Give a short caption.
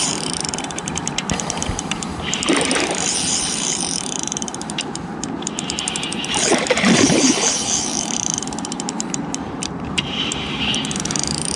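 Ultralight Shimano spinning reel being cranked steadily, its gears whirring and clicking, while a hooked trout is played. A few louder thumps break in.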